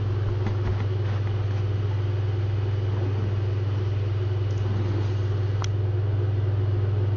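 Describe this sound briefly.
A steady low hum with a fainter higher tone over it, and a couple of faint clicks.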